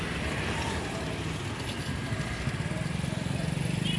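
A motor engine running with a low, pulsing rumble that grows louder towards the end, over faint crowd voices.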